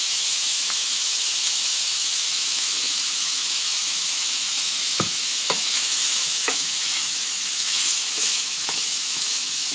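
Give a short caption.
Stir-fry vegetables sizzling in hot olive oil in a frying pan, with a steady hiss.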